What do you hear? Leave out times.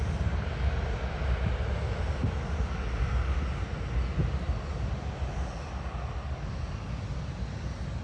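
Jet airliner's engines running with a low rumble and a higher whine as the aircraft moves along the runway, fading steadily as it draws away.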